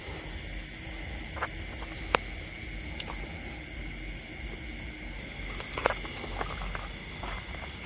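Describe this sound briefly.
Night insect chorus with a cricket-like trill: a continuous, finely pulsing high-pitched chirring with a weaker steady lower tone beneath it. Scattered faint clicks and rustles come and go over it.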